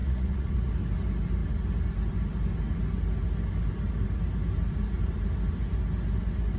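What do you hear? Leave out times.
Steady low rumble of a car driving, heard from inside the cabin, with engine and road noise.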